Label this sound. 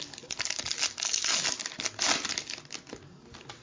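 foil wrapper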